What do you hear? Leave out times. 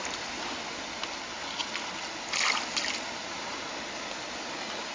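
Rainbow trout thrashing in a landing net at the water's surface.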